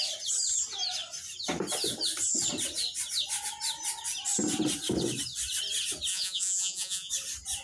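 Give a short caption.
Fowl clucking softly in short arched calls.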